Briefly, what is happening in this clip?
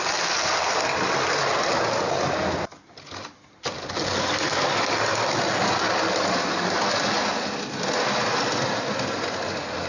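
H0-scale model trains running on a layout.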